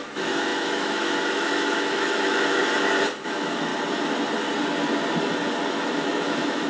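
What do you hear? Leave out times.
Honda BF15 outboard motor running steadily with a whine, recorded on Super 8 sound film.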